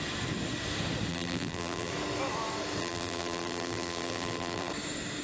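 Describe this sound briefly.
Aircraft engine running steadily: a loud, even rush with a constant whine.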